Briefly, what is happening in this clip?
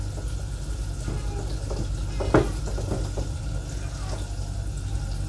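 Hot oil sizzling steadily in a skillet as a cornmeal-and-flour-coated tilapia fillet fries, with a few light clicks.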